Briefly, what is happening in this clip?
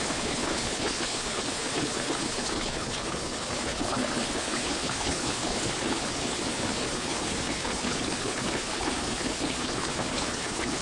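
Breaded pork cutlets deep-frying in hot oil: a dense, full sizzle with fine crackles.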